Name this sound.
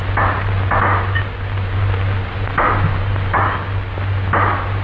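metal tools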